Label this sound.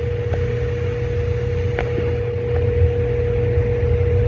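hum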